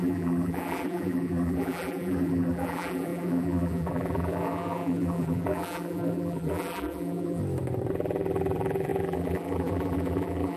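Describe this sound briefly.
Race-tuned Yamaha MX King single-cylinder four-stroke engine, revved on the stand through an open racing exhaust. It is blipped over and over.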